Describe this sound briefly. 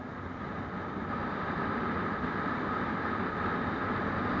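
Motorcycle running along at road speed, engine steady under a rush of wind on the bike-mounted camera.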